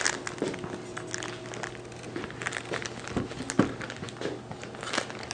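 Light rustling with scattered small clicks and knocks: handling noise as a camera is picked up and carried to a new viewing angle.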